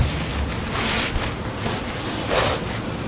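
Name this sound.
room noise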